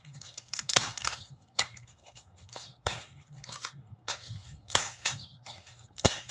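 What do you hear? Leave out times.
Old dry wooden ceiling planks being broken up by hand.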